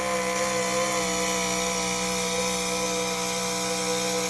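Gas-engined 4x4 pickup truck pulling a weight-transfer sled, its engine held at high revs under full load with a loud, steady, high-pitched note.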